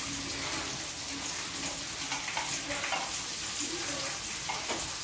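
Salmon fillets frying in butter in a pan over low heat: a faint, steady sizzle with small crackles.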